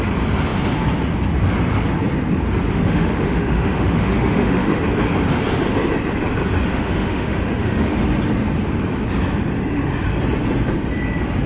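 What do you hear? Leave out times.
Norfolk Southern double-stack intermodal freight train's container well cars rolling past, a loud, steady rumble of steel wheels on rail.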